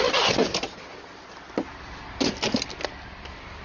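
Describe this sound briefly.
Handling noises from the Honda CR-V's removable cargo floor panel, which doubles as a folding picnic table, as it is lifted out and unfolded: scattered plastic knocks and clicks.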